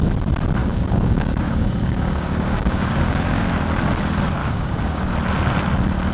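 Motocross dirt bike engines running out on the track, a steady engine drone mixed with wind rumble on the microphone.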